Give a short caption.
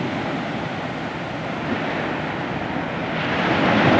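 Ocean surf breaking on a sandy beach: a low steady wash.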